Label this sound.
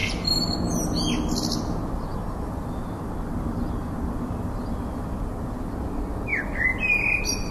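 bird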